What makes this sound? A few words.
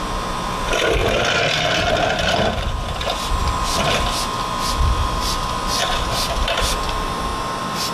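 spray bottle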